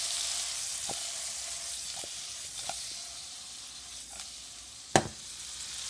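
Halved cherry tomatoes with garlic and herbs sizzling in hot oil in a frying pan, a steady hiss that dies down midway and picks up again near the end. A few light clicks, and one sharp knock a little past halfway.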